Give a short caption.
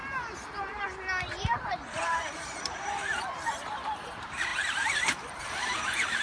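Traxxas Summit RC crawler driven by a Tekin RX-8 Gen2 speed controller and 1900kv brushless motor, crawling slowly over rocks. A thin high electric whine comes and goes with the throttle.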